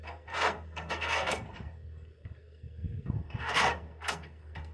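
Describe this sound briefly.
A few short, noisy scraping sounds.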